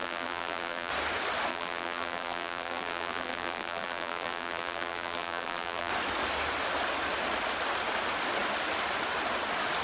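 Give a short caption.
Shallow river water rushing over rocks and through a low stone weir.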